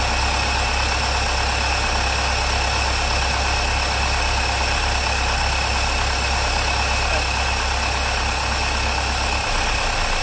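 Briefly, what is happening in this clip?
Boat's inboard marine diesel engines idling steadily in the engine bay.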